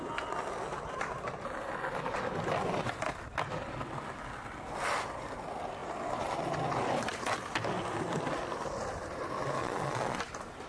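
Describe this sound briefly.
Skateboard wheels rolling over a paved stone-tiled plaza, a steady rolling rumble broken by a number of sharp clacks.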